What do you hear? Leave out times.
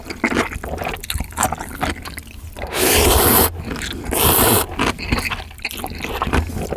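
Close-miked eating of instant ramyeon noodles with sausage.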